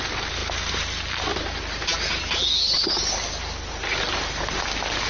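Fireweed leaves being stripped by hand from their stems: a run of dry rustles and small snaps, with a short rising whistle about two and a half seconds in.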